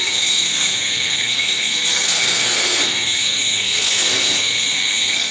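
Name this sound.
coiling machine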